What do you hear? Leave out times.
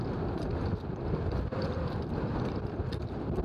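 Wind buffeting the microphone, with footsteps on a stony path and small metal gear jingling as the walker moves.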